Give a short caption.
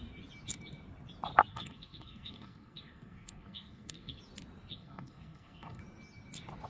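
Close handling of an opened freshwater mussel and its pearls: scattered sharp clicks and taps of pearls and shell, with small wet tearing sounds from the flesh, and birds chirping in the background.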